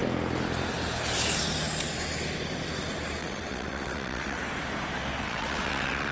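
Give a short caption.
Road traffic passing close by.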